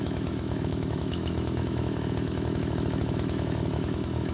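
Zenoah Komatsu G3K 34 cc two-stroke brush cutter engine running steadily at idle, with a sharp, crisp exhaust note.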